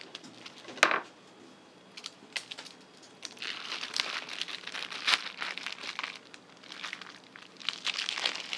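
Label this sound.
plastic wrap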